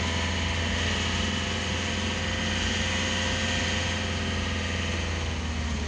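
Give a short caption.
Light truck's diesel engine running steadily at low speed, heard from inside the cab: a deep, even drone that holds one pitch.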